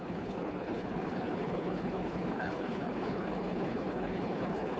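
A running car's climate fan and engine heard from inside the cabin: a steady, loud rushing noise with a low hum underneath.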